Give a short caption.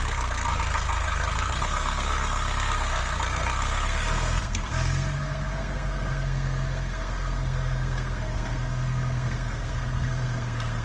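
Ferguson TE20 tractor engine running steadily.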